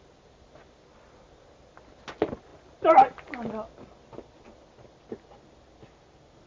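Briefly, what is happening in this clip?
A handful of diatomaceous earth powder thrown up at a wasp nest.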